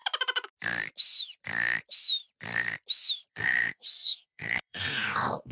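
An animal grunting over and over, about once a second, with a short high squeaky whistle after each grunt, five times in a row.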